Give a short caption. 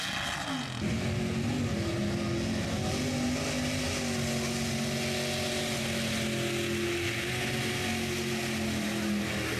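Mud bog truck engine revving hard, its revs swinging up and down over and over.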